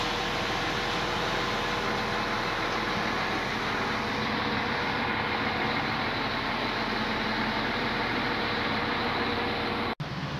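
Steady machine noise of a train at a station platform: an even rush with a faint hum, unchanging, that cuts off suddenly about nine and a half seconds in and gives way to a lower hum.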